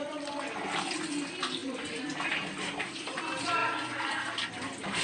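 Wet stirring and sizzling as chicken pieces are turned through a thick qorma gravy in a nonstick wok with a silicone spatula, the chicken just mixed into the fried masala; an irregular, continuous churning.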